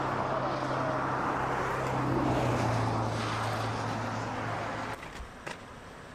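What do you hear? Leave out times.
A vehicle passing on the road.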